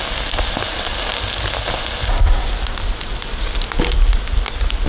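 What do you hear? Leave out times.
Eggs frying in a cast iron skillet over a campfire: a steady sizzle with many small crackles and pops, with low rumbling in places.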